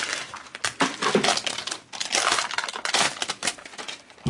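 Crinkly plastic wrapper of a blind-bag toy crackling as it is pulled off a small plastic pet-carrier case, with sharp clicks and a knock near the end as the hard plastic case is handled.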